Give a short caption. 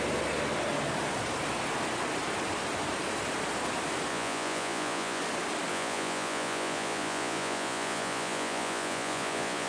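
Steady rush of fast, turbulent river water: a strong current pouring through an open sluice gate and churning around the passing boats.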